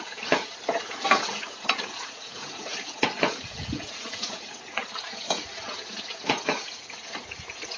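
A spatula stirring thick, bubbling chicken curry in a pan: irregular wet clacks and scrapes, frequent at first and sparser later, over a steady simmering hiss.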